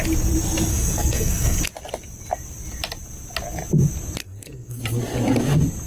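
Steady high-pitched chorus of insects, with a few faint clicks over it.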